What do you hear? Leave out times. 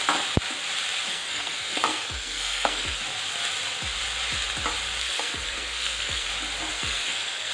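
Diced green bell pepper and onion sizzling in hot oil in a stainless steel kadai while a steel spatula stirs and scrapes through them, with scattered sharp clicks of the spatula against the pan.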